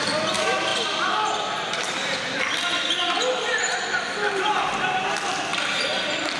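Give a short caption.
Ball hockey play on a concrete floor: sticks clacking and the ball striking the floor and boards at irregular moments, with players and spectators shouting throughout.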